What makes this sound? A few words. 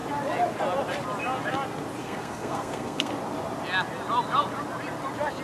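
shouting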